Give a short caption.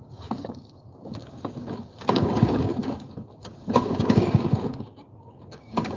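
Walk-behind gas lawn mower being pull-started.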